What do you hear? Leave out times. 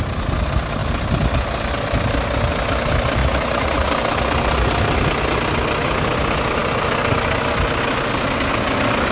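Iveco Trakker 360 concrete mixer truck's diesel engine idling steadily.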